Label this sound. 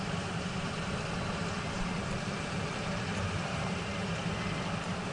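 truck engine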